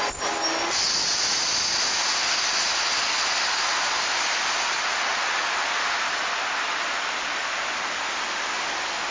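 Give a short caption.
Red electric railcar pulling away along the track, its running noise fading gradually to a steady hiss.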